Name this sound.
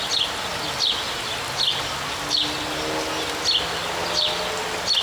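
bird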